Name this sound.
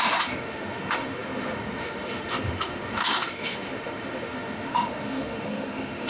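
steel plate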